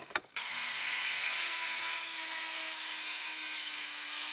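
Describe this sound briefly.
Makita angle grinder running and grinding into metal held in a vise, with a steady motor whine under the harsh grinding.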